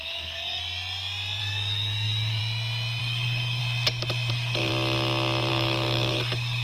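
IBM Deskstar 120GXP 7200 rpm hard drive starting up: the spindle motor's rising whine levels off into a steady hum at full speed. About four seconds in, a few sharp head-actuator clicks are followed by about a second and a half of buzzing head seeks ending in a click. This is a normal startup for a drive in perfect health.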